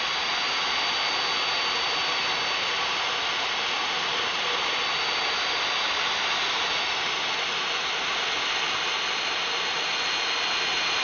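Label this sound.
electric drill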